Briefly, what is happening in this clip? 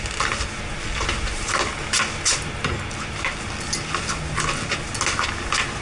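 Kitchen clatter of tea being made: mugs and crockery set down on a worktop and small clinks and knocks.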